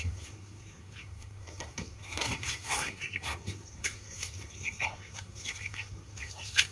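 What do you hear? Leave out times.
Chickens clucking faintly from a coop, in scattered short calls.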